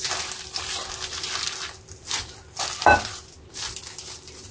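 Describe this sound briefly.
Tofu and grated mountain yam being worked together in a suribachi (Japanese grinding bowl), with irregular soft scraping and squishing strokes.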